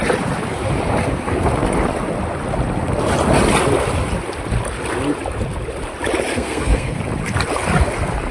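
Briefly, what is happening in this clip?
Wind blowing over the microphone: a steady rushing noise with a low rumble that rises and falls, and a few faint ticks.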